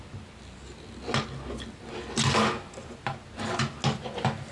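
Hard plastic toy parts clicking and clacking as a ladder accessory is worked into place on a Transformers action figure: a handful of short knocks, the loudest a quick cluster a little past halfway.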